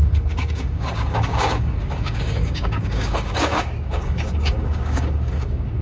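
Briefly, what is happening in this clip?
A steady low rumble with scattered clicks and light knocks.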